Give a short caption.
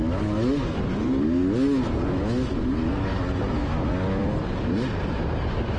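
Enduro dirt bike engine heard up close from the rider's onboard camera, revving up and down over and over with the throttle.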